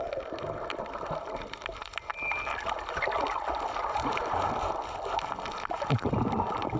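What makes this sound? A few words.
underwater water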